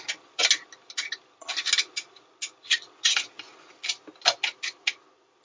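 Irregular light clicks and taps of a wire and clear plastic tube knocking against a Bosch dishwasher's stainless steel sump and tub floor during a sump seal replacement.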